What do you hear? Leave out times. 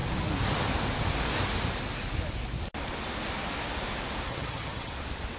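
Sea surf breaking on a sandy beach.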